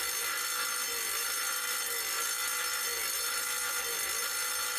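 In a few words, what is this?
crossing bell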